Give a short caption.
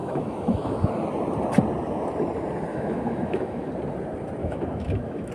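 Steady rushing noise of wind and sea water around a small open boat, with a few faint sharp clicks as a spinning reel is cranked to wind in line.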